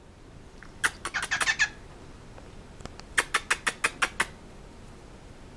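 Male cockatiel making kissing sounds copied from a person: a quick cluster of sharp smacking clicks about half a second in, then a run of seven evenly spaced kisses a little later.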